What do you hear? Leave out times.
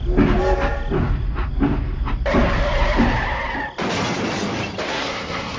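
A steady mechanical running sound.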